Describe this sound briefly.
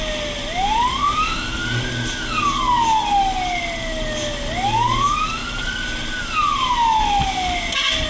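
Fire engine's wail siren, heard from inside the cab.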